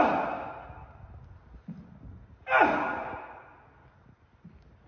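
A man's forceful exhales, one with each explosive rep of a dumbbell lunge-to-knee-drive: two sharp breaths about two and a half seconds apart, each trailing off, with faint low thumps between them.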